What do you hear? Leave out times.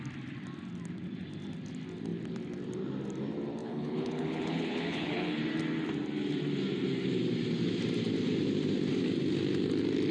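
Several ice speedway racing motorcycles running together, their engines revving up and down in overlapping tones as they race through the corners.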